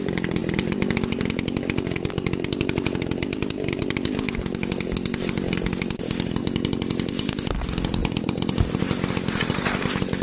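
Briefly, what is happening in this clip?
Echo two-stroke gas chainsaw being pull-started: a couple of short pulls on the starter cord.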